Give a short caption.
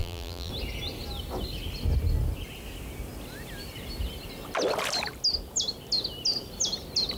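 Outdoor lakeside ambience with birds calling.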